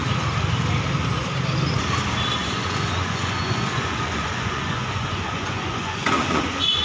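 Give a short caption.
Buses' diesel engines running as they drive past at low speed in street traffic, a steady low rumble.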